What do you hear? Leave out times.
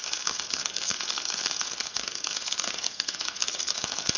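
Electric arc welding on steel plate: the arc crackles and sizzles steadily while a weld bead is run, with a constant dense patter of spatter.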